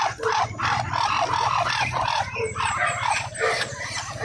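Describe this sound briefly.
Muscovy ducks calling: a dense run of short, rapid sounds, with faint high chirps now and then.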